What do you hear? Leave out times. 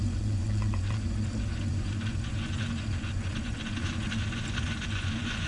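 Cessna 172's four-cylinder piston engine and propeller running at takeoff power during the takeoff roll, heard from inside the cabin as a steady low hum.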